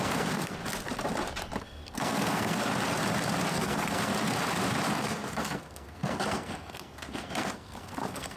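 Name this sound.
chainsaw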